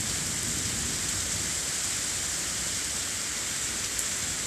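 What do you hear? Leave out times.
Thunderstorm: steady rain hissing, with rumbles of thunder.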